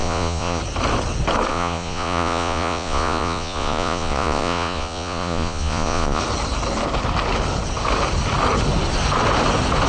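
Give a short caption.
Canyon Torque CF 9 full-suspension mountain bike riding down a dirt flow trail: tyres rolling on the dirt, the bike rattling with many short knocks, and wind rushing over the microphone.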